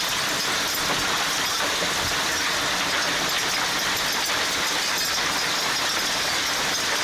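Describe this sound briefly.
Heavy rain with hail falling on leaves and the ground: a steady, even rush of falling water, dotted with many small sharp ticks.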